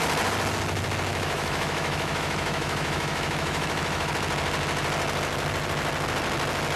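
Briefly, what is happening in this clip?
Diesel engine of a concrete mixer-pump machine running steadily at a constant speed, with a rapid, even pulsing beat, just after being started.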